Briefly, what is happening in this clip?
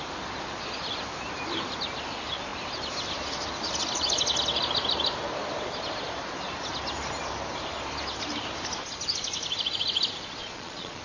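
Small birds calling in the background.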